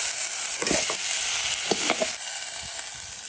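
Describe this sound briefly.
Birria taco (consommé-dipped corn tortilla with birria beef) sizzling as it fries in a pan, with a few short knocks of metal spatula and tongs.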